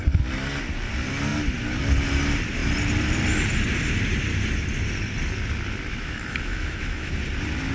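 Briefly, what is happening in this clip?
Suzuki DR-Z400E single-cylinder four-stroke dirt bike engine under way on a trail, its pitch climbing and dropping repeatedly as the rider accelerates and shifts, with heavy wind rush over the microphone.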